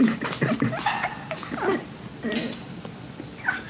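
African grey parrot vocalising at close range: a string of short calls in the first two seconds, then two more, the last falling in pitch near the end.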